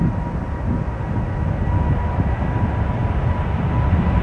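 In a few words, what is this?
jet engine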